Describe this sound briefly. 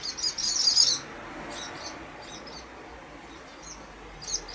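Barn swallows twittering in quick clusters of short, high chirps.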